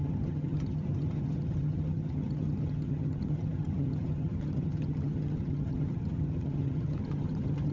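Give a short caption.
Steady low rumble of jet engine and airflow noise inside the economy cabin of a Boeing 787-8 airliner, unchanging throughout.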